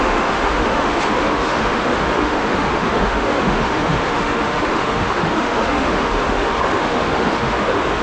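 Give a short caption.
River water rushing steadily, an even unbroken noise.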